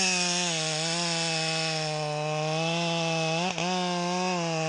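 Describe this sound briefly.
Husqvarna 572 XP two-stroke chainsaw with a 28-inch bar and full-complement chain cutting noble fir.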